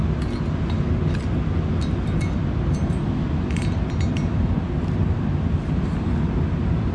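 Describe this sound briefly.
Torpedo heater running steadily with a low hum.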